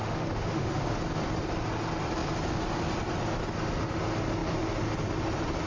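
Steady engine and road noise heard from inside a vehicle's cab at highway speed: a constant low rumble with a steady hum.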